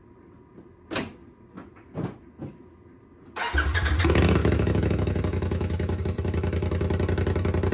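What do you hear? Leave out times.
A few clicks.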